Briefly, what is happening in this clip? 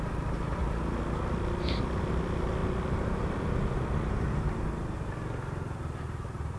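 Honda Supra X125 FI's single-cylinder four-stroke engine running steadily while riding, with tyre and wind noise on the on-bike microphone.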